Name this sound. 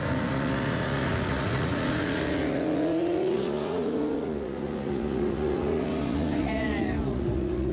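car engine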